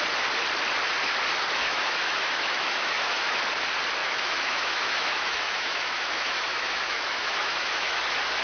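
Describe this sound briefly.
A large audience giving a standing ovation.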